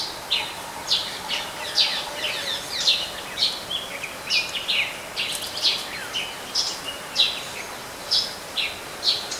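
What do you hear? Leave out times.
Wild birds chirping in the forest.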